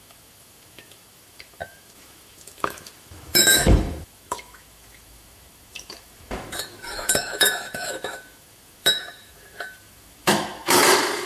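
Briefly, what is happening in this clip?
Glassware and dishes clinking: several short ringing clinks.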